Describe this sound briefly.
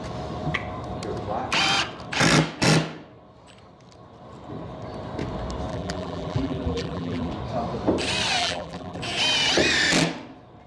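Cordless drill driving screws into pine framing lumber in several short runs.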